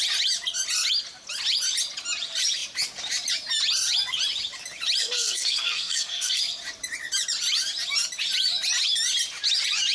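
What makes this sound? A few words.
parakeet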